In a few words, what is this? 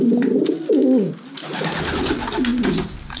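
pigeon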